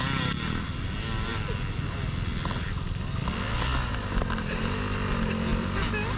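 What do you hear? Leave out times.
Several enduro dirt bikes revving hard on a soaked, muddy hill climb, their engines climbing and dropping in pitch over and over as the riders fight for grip.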